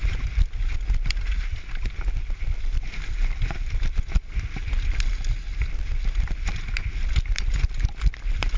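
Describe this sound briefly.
Mountain bike descending a rough dirt trail: a steady low rumble of wind on the microphone and tyres over the ground, with frequent clicks and rattles from the bike.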